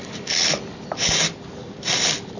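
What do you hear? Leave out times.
Wet-and-dry abrasive paper rubbed against the copper commutator of an electric chainsaw motor in quick, irregular scratchy strokes with a few short pauses, cleaning the commutator surface where the carbon brushes ride.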